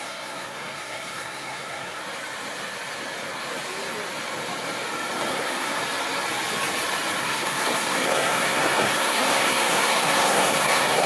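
Bagnall 0-6-0 saddle-tank steam locomotive hauling its coaches slowly into the station: the train's running noise and steam hiss grow steadily louder as it draws alongside and passes close by. A thin squeal comes in near the end.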